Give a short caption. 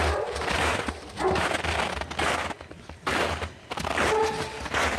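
Two dogs playing rough together, with scuffling paws in shallow snow and scattered short dog vocalizations coming and going.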